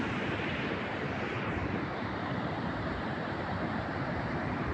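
Steady rushing noise with an uneven low rumble, of wind buffeting the microphone by open river water.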